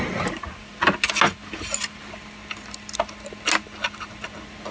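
Light clicks and knocks of 3D-printed plastic parts as a small charge-port latch lever is pushed and slotted into place by hand. The loudest knock comes about one and a half seconds in, with a few scattered clicks after it.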